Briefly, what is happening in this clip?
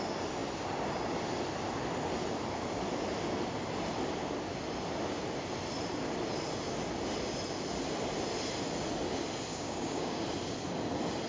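Freight train approaching at speed, its noise building.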